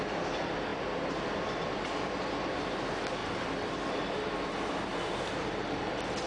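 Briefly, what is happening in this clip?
Steady, loud mechanical running noise of workshop machinery, unbroken, with a faint low hum under it.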